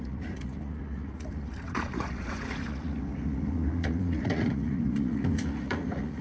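Boat engine idling with a steady low hum, while fish splash at the surface several times, the sharpest about one and a half seconds in and more a few seconds later.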